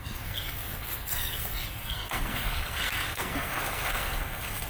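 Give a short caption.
A monkey splashing into shallow pond water.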